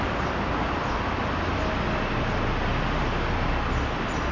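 Steady outdoor background noise with a fluctuating low rumble, and a few faint high chirps about four seconds in.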